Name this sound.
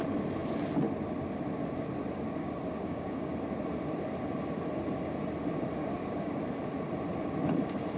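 delivery truck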